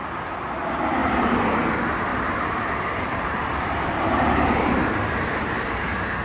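Steady outdoor vehicle rumble that swells about one and a half seconds in and again about four and a half seconds in.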